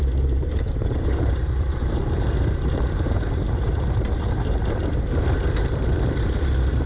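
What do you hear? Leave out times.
KXD 125 cc ATV engines running as the quads are ridden along a rough dirt track.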